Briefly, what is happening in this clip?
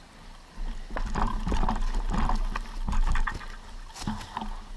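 A hiker's footsteps on stones and dry leaf litter: irregular crunches, scuffs and sharp knocks, with bouts of low rumble on the microphone.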